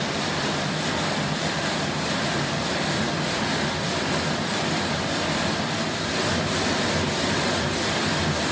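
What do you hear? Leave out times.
Loud, steady din of a large marble-cutting saw running in the factory hall, with cooling water pouring down over the block being cut.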